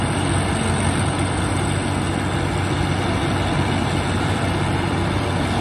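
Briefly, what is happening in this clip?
New Holland FX48 forage harvester running steadily under load while it chops whole corn plants and blows the chopped fodder into a trailer. The drone swells louder several times with a rising and falling high whine.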